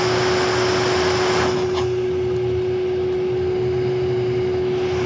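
Hot-air rework station blowing, a steady hiss of air over a constant humming tone, heating the phone board to solder a replacement display connector. The hiss drops sharply with a click about one and a half seconds in and then carries on more quietly.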